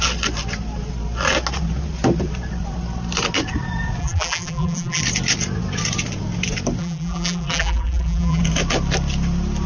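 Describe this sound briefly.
A small knife cutting notches into a fresh banana leaf midrib on a wooden table.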